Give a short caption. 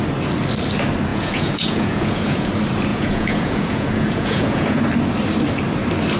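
Close-up wet eating sounds: rice mixed by hand on a steel plate and chewed with the mouth open, giving soft squishes and small scattered clicks and smacks.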